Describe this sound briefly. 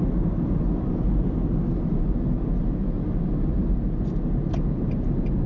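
Steady road and engine noise inside a moving car's cabin.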